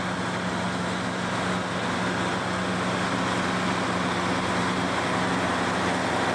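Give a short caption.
White 195 Workhorse tractor's 8.3-litre Cummins diesel working steadily under load as it pulls a running PTO-driven forage harvester chopping alfalfa into a forage wagon.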